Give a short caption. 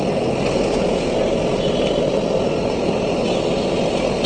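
Steady background drone of engines and traffic, with a few faint clicks of the plastic mirror housing being handled.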